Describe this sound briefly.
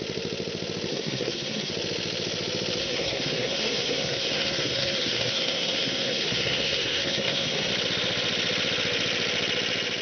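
Vladimirets T-25 tractor's two-cylinder air-cooled diesel running steadily under load while pulling a plough through soil.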